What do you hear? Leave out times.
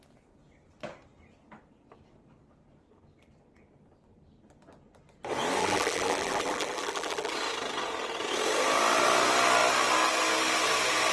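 Electric drill boring a hole through a car's side-mirror housing.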